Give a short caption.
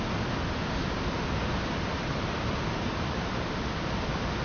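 Steady rush of falling water from a waterfall, an even hiss with no break or change.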